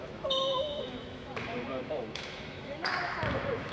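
A basketball bouncing a few times on the wooden court floor, each bounce echoing in the hall, with a short high squeak early on and players' voices calling.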